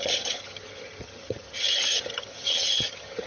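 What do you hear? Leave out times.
Via ferrata climbing gear: metal carabiners clinking and clacking against the steel safety cable, heard as scattered sharp clicks, with a few short scraping rustles in between.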